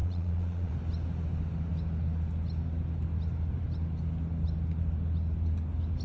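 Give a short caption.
A steady low mechanical hum, like an idling engine, runs throughout.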